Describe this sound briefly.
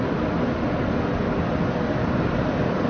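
Steady hum and rush of a Daewoo-built EMU500 electric multiple unit standing at the platform, its onboard equipment running while it waits. The level holds even, with no clanks, horn or door sounds.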